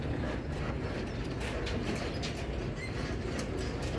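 Heavy cargo truck driving slowly past close by on dirt ground: a steady low diesel engine rumble with many rattles and clicks from the loose body and tyres.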